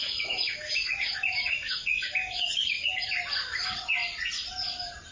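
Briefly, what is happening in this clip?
Birds singing and calling, with varied chirps and fast trills, over a steady, fast-pulsing cricket chirp.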